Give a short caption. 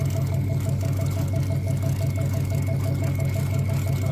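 Old-style (retro) manual fishing reel being cranked to bring in a hooked fish, giving a fast, even rattling "드르륵" reeling sound. Under it runs the steady hum of the fishing boat's engine.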